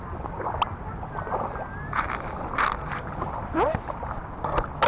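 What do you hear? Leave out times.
Muddy floodwater in a flooded rice paddy sloshing and splashing as a person moves through it with arms in the water, with several sharp splashes over a steady low rumble.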